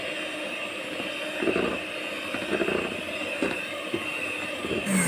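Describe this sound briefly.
Miyako electric hand mixer running at low speed, its motor whining steadily as the beaters whip thick butter-and-sugar cream in a plastic bowl, with a few light clatters.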